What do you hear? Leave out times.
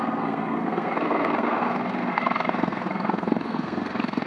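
A military helicopter flying low, with a steady rotor and engine rumble and a thin high whine.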